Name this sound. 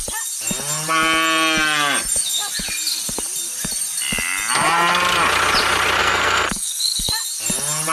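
cow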